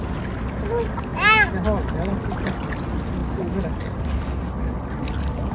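Wind rumbling on the microphone at the lake's edge, with a few short, pitched calls over it. The loudest call, rich and arching in pitch, comes a little under one and a half seconds in.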